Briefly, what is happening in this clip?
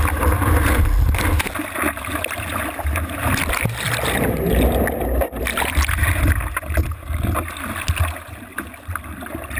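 Breaking surf and whitewater rushing and splashing right around the microphone as a surfer rides a small wave, with heavy water and wind buffeting on the microphone.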